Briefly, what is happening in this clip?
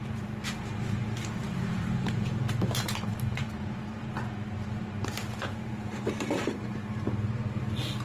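Scattered clicks and knocks as two electric hammer drills and their cords are picked up, moved and set down on the floor, over a steady low hum; the drills are not running.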